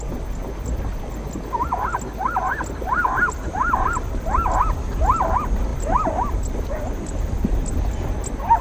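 Plains zebra calling: a run of about ten quick barking calls, each rising then falling in pitch, then a few seconds later four shorter ones.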